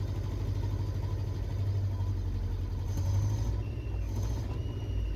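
Land Rover petrol engine running rough and misfiring, heard from inside the cab; the misfire has not been cured by the recent reassembly, and it sounds pretty bad.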